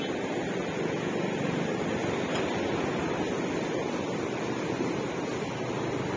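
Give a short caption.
Godavari river in full flood, muddy water rushing and churning past in a steady, unbroken rush.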